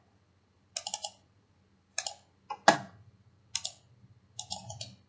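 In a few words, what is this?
computer mouse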